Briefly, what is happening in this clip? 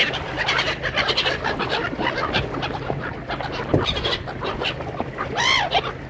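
Waterbirds calling.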